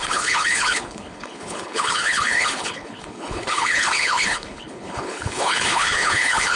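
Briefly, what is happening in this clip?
A hooked snakehead being brought in on rod and reel.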